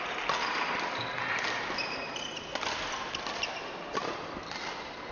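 Badminton rally in a sports hall: sharp racket strikes on the shuttlecock a second or two apart, with short shoe squeaks on the court floor over a steady background of hall noise.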